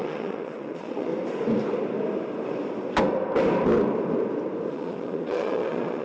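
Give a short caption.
Ice hockey play: skate blades scraping across the ice and sticks working the puck.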